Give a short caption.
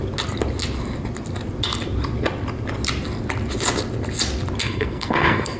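Close-miked chewing and biting of fried chicken wings: scattered sharp crunches and wet mouth clicks over a low steady hum.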